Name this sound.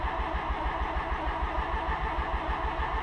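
engine cranking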